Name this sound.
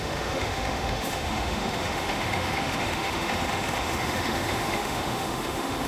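truck engine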